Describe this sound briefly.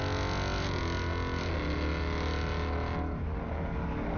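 Ford Mustang 5.0 GT's V8 through a Borla ATAK catback exhaust, under way.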